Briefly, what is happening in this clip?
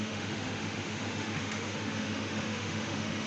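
Steady room noise, a hiss with a low hum under it, with a few faint ticks of a marker on the whiteboard.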